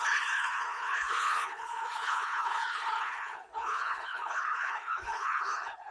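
A group of teenage boys screaming and yelling together in excitement, celebrating reaching 150 subscribers, with brief breaks a little before three and a half seconds in and near the end.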